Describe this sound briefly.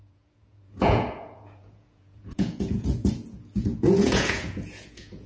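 Kitchen knife chopping potato and onion on a wooden cutting board: irregular knocks of the blade striking the board, a dozen or so spread out.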